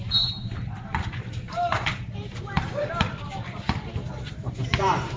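A basketball dribbled on a concrete court, bouncing repeatedly at an uneven pace, amid the voices of players and onlookers.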